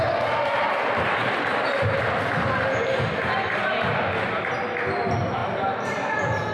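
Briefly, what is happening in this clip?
Basketball game in a large gym: balls bouncing on the hardwood court amid indistinct shouting and chatter from players and spectators, echoing in the hall.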